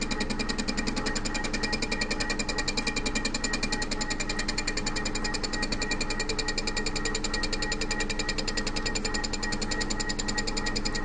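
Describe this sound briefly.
TOS milling machine face-milling the deck of a Volvo six-cylinder aluminium cylinder head: the cutter's teeth give a fast, continuous chatter over the machine's steady running whine. It is a deeper pass of about 20 thou to clean up the warped, pitted head face.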